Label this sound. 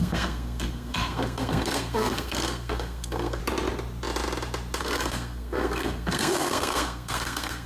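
footsteps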